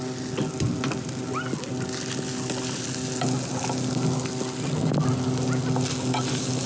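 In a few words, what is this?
frying food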